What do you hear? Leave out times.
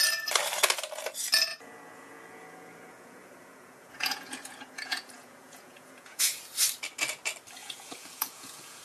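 Kitchen handling sounds: knocks and clinks of dishes and glassware, including tongs dropping sliced lemons into a tall glass.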